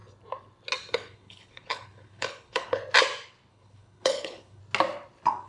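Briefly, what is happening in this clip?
Kitchen clatter: irregular knocks and clinks of dishes, containers and utensils being handled and set down on a counter.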